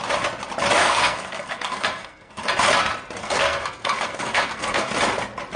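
Household objects rattling and clattering during earthquake shaking: glass, dishes and furniture knocking together in a dense, continuous racket that swells and eases in waves.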